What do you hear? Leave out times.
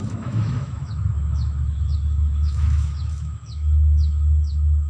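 Waterside ambience.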